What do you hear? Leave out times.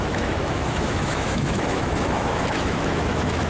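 Wind on the microphone over a steady wash of water from a passing warship's bow wave.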